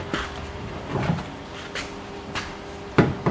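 Hand screwdriver turning a side-mirror mounting screw into a pickup truck's sheet-metal door, with scattered light clicks and scrapes and a sharper knock about three seconds in.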